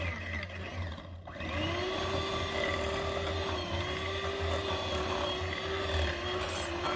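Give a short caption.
Electric hand mixer running, its beaters creaming butter, sugar and oil in a glass bowl.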